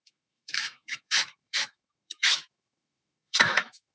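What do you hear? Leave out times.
Kitchen knife drawn lengthwise through a raw leek, shredding it into thin strands: a run of about eight short, crisp cutting strokes with pauses between.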